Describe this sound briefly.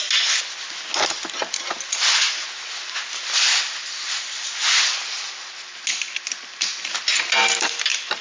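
Scattered metal clinks and clanks from handling the snowblower's drive pulley.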